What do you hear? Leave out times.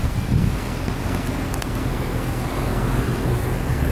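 Road traffic at a city intersection: car engines running and cars passing.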